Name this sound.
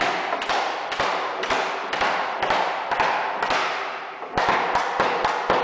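hammer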